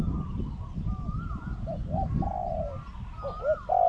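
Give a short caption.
Spotted dove cooing.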